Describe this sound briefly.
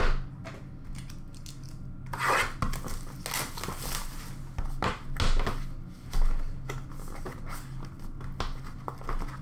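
Hockey card packs and box packaging being torn open and handled.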